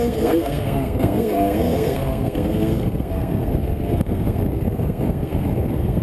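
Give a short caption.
2005 Yamaha YZ250 two-stroke dirt bike engine running under way, its pitch rising and falling again and again with throttle and gear changes.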